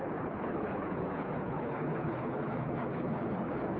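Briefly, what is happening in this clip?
Jet noise from a formation of four Lockheed F-16C fighters passing overhead.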